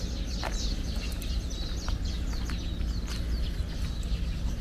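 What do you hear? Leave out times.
Walking footsteps on a park path, with small birds chirping now and then over a steady low rumble.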